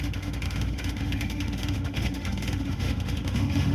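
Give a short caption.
A pickup truck's engine running close by: a steady, loud, deep exhaust rumble that swells a little now and then.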